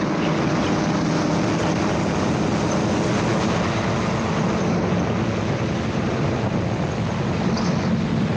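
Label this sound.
gyroplane engine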